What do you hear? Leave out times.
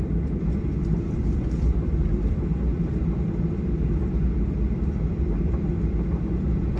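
Steady cabin noise of a Boeing 737-800 heard from a passenger seat: a constant drone of its CFM56-7B turbofan engines and airflow, low and unchanging.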